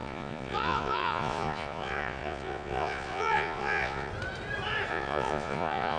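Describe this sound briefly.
Rugby players and spectators shouting and calling across the pitch in short, scattered bursts during open play.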